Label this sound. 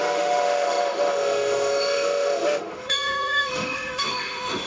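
steam locomotive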